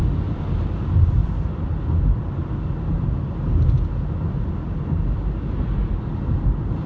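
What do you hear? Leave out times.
Steady low road and engine rumble of a moving car, heard inside its cabin.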